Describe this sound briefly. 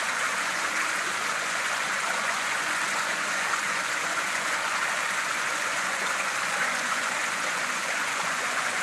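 Shallow stream water rushing and splashing over a rock ledge, a steady, unbroken rush.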